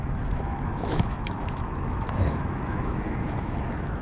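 Outdoor background: a steady low rumble with a faint, steady high-pitched tone running through it, and a few light clicks.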